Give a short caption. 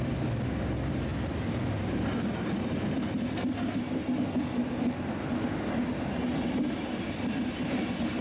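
A locomotive-hauled passenger train rolls steadily past a platform.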